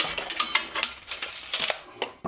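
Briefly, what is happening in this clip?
Lengths of aluminum square tubing being handled and slid along a miter saw's fence.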